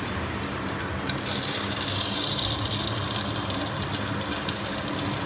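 Hot ghee and oil in an aluminium pressure cooker sizzling as whole spices, a bay leaf and cloves, are dropped in. The hiss grows louder and brighter for a couple of seconds from about a second in, then settles back to a steady hiss.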